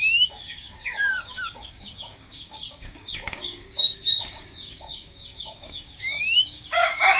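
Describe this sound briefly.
Common iora (cipoh) calling from its cage with short rapid trills and rising whistles.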